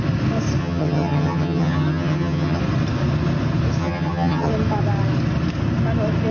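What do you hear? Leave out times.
A steady low drone.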